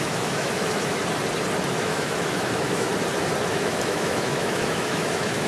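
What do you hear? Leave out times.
Gentle rain falling steadily, an even hiss of drops on leaves and surfaces.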